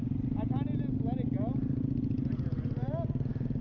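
Honda Grom's 125 cc single-cylinder engine with stock exhaust idling steadily.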